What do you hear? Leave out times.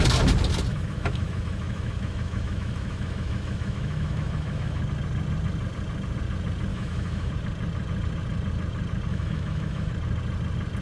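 Off-road vehicle engine running under load over rough ground.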